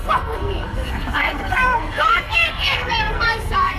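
Children's voices chattering, higher in pitch than an adult's.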